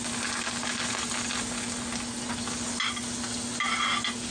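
Chopped onions, celery and bell pepper sizzling in hot dark roux in a cast iron skillet. A metal spoon clinks sharply a few times in the last two seconds as the vegetables are scraped off the plate into the pan.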